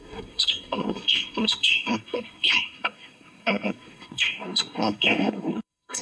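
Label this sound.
raccoon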